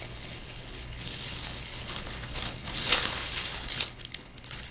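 Gift packaging crinkling and rustling as it is handled and pulled open, with two sharper, louder crackles about three and four seconds in.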